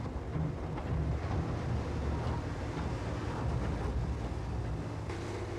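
Caterpillar wheel loader's diesel engine running under load as it works its rock bucket in broken rock, a steady noisy rumble.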